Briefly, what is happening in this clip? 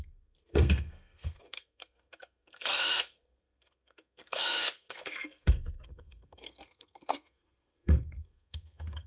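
A Makita DGA463 cordless angle grinder being handled and its stiff, sticking switch lever worked.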